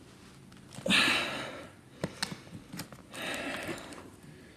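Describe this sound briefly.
Adhesive tape tearing and crackling in irregular bursts as a thread is sawed under a glued MacBook Pro battery cell, peeling it off the aluminium case.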